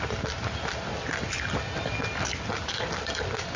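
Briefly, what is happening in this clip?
Close-miked crunchy chewing of a mouthful of sesame seeds and frozen passionfruit: a fast, irregular run of crisp crackles.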